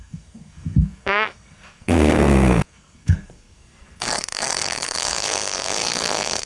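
A short rising squeaky fart, then a loud buzzing fart lasting under a second, with a couple of soft thumps around them. A few seconds later a steady hiss begins as a lighter is lit.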